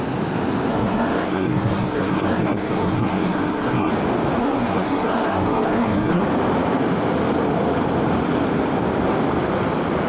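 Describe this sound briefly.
Sea surf breaking over and washing among rocks: a steady rush of water and foam with no single crash standing out.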